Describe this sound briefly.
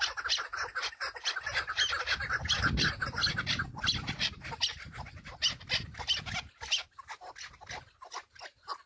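A partridge calling: a long run of rapid clucks that swells and fades in loudness.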